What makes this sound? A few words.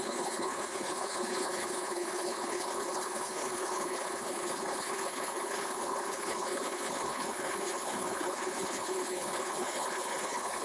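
lathe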